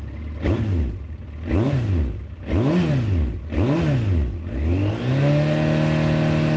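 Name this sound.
motorcycle engine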